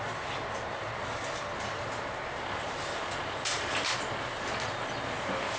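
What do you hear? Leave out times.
Inside a standing VR Dm7 diesel railbus.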